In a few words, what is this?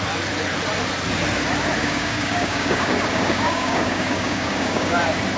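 car engine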